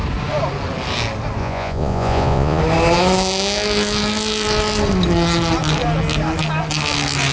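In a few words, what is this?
car engine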